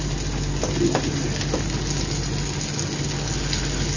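Steady sizzle of hamburger sandwiches heating on an electric contact grill to melt the cheese, with a few faint taps about a second in as the buns are moved on the grill plate.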